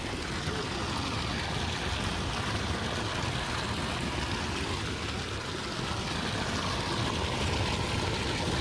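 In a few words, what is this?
running water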